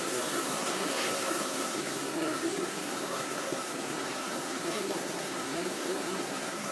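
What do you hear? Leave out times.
Commercial conveyor dishwasher running.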